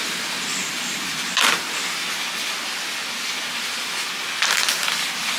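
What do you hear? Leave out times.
Knife and mango pieces knocking against a plate while a mango is cut by hand.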